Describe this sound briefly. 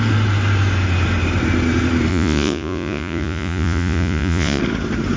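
Honda CB1100SF X-Eleven's inline-four engine pulling through the gears: its pitch climbs and drops back at each gear change, several times over, under steady wind noise.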